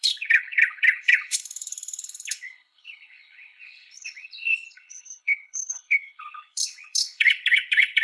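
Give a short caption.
Thrush nightingale (sprosser) singing.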